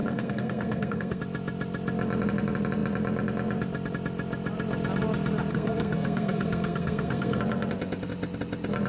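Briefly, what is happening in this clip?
An engine running with a rapid, even exhaust beat, its exhaust fitted with a flap valve that opens and shuts to switch it between loud and quieter. The loudness drops and comes back a few times.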